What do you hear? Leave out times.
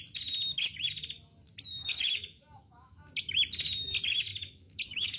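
Bar-winged prinia (prenjak) calling over and over.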